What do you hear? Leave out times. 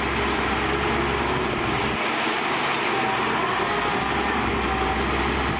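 Shantui DH17C2 crawler bulldozer working as it pushes a pile of dirt with its blade: engine and tracks running steadily.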